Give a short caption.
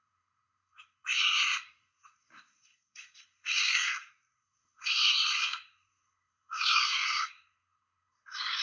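Caracal calling.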